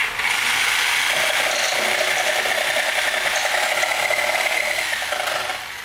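A handheld power tool running with a steady high whine and a fast clattering, for about six seconds before it winds down near the end.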